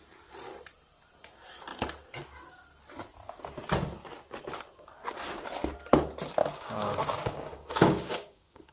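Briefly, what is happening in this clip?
Cardboard box and its cardboard insert being opened and pulled about by hand.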